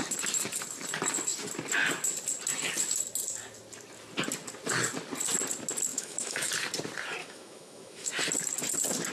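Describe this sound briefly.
Two small dogs, a Chiweenie and a Rat Terrier/Chihuahua mix, play-fighting on a bed: play growls and huffing breaths over the rustle and scuffle of bedding, coming in bursts with a few brief lulls.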